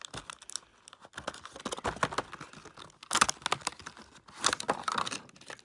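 A toy's blister pack of card and clear plastic being torn open by hand: irregular crinkling, tearing and clicking in several bursts.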